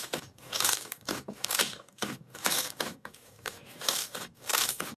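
Hands squeezing and pressing a crispy-skinned cloud slime, its crust crunching and crackling in repeated bursts, about two a second. The crunching cuts off suddenly about four and a half seconds in, followed by near silence.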